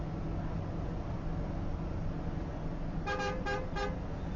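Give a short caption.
A bus's engine and road noise heard from inside the cab, running steadily.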